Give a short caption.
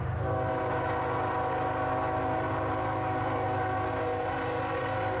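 The lead BNSF GE ES44AC locomotive's air horn sounding for a grade crossing.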